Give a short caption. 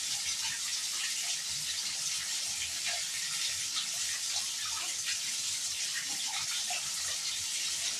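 Water running steadily into a bathtub, with bare feet stepping in slime and water.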